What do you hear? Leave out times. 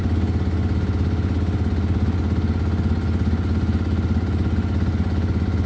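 A boat engine running steadily with a deep, even hum that holds unchanged throughout, driving the boat slowly through a thick mat of water hyacinth.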